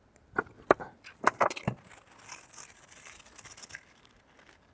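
A few sharp clicks and knocks in the first two seconds, then faint rustling: a screwdriver working at the wire connector of the air fryer's small stirring-arm motor, and tools set down on a wooden tabletop.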